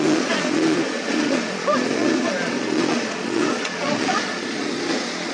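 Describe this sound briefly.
Off-road buggy's engine revving over and over, rising and falling, as it sits bogged down in deep mud and water with its wheels churning. The loudest stretch.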